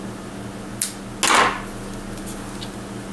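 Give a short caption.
Wax-sealing tools being handled on a craft table: about a dozen sharp, irregular clicks and taps as a wax spoon, brass seal stamps and other small tools are picked up and set down.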